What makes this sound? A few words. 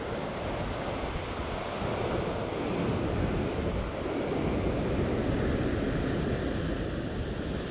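ocean waves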